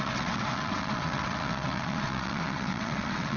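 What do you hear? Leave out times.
John Deere 8245R tractor's diesel engine working steadily under load while pulling a chisel plow through corn stubble, growing gradually louder as the tractor comes closer.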